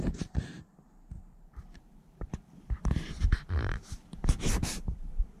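Close handling noise on the camera: skin and fingers rubbing and knocking against it, giving irregular rustles, dull thumps and sharp clicks in several bursts.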